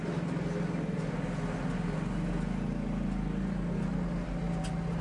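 Bus and surrounding traffic engines running in a slow queue, a steady low engine note that rises for a second or so about two seconds in as the traffic creeps forward. A single sharp click near the end.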